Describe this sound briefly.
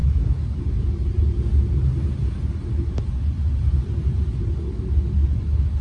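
Steady low rumble aboard a yacht under way: wind buffeting the microphone together with the boat's engine and hull noise, unbroken throughout.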